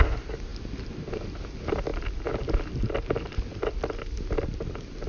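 Snowboard sliding through fresh powder snow, with wind buffeting the microphone and scattered small knocks and scrapes; it grows louder near the end.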